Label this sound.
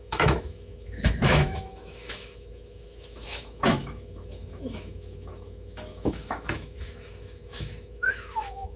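microwave oven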